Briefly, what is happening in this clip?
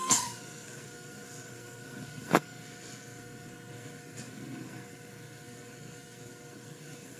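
Automatic car wash machinery running.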